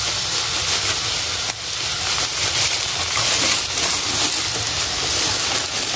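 Clear plastic bag of flatbreads being unclipped and opened by hand, crinkling, over a steady background hiss and low rumble.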